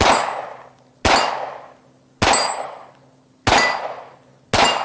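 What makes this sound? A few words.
pistol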